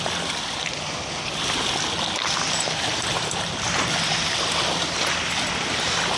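Wind on the microphone and river water lapping at a rocky shore, with scattered clicks of stones shifting underfoot and a faint steady low hum.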